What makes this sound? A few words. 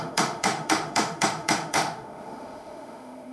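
clicks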